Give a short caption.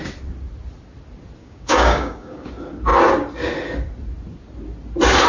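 A man breathing hard while doing push-ups.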